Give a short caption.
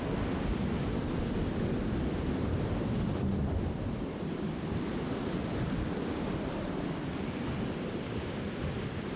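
Whitewater rushing steadily around a sweep boat running a river rapid, with wind buffeting the microphone and a few light knocks.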